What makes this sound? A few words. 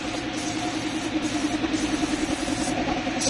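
rooster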